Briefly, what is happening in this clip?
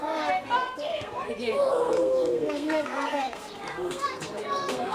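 Many children's voices shouting and calling over one another during play, overlapping so that no clear words come through.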